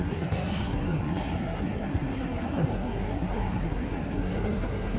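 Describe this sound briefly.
Steady rumble of a moving tram heard from inside the car: wheels on the rails and running gear, with a few faint ticks.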